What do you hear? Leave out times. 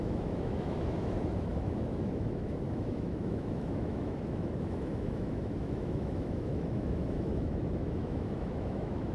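Ocean surf breaking and washing up a sandy, pebbly beach: a steady low rumble of waves, with the hiss of foam swelling a few times as waves run up the shore and draw back.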